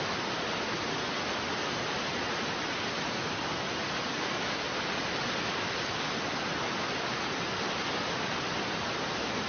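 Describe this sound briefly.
Steady, unchanging rush of falling water from a waterfall, an even hiss-like noise with no breaks or changes in level.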